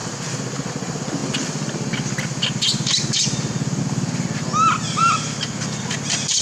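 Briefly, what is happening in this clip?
Animal calls.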